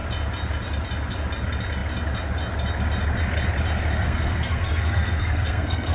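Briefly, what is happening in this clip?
Milk tank wagons rolling slowly on curved track, their wheels squealing in a high, wavering screech over a rumble.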